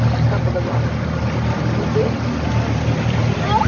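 A boat's motor running steadily at low speed, a continuous low drone.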